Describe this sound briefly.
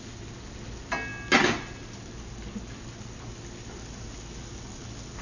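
Fish fillets and garlic sizzling in butter in two skillets on a gas range, a steady frying hiss.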